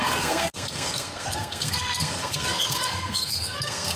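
Basketball dribbled on a hardwood court, with short bounces and players' voices echoing in a large, nearly empty arena. The sound cuts out briefly under a second in.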